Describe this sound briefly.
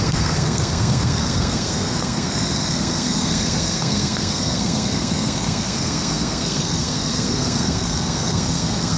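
Outdoor park ambience: insects chirring in a steady, unbroken high drone, over a low steady hum.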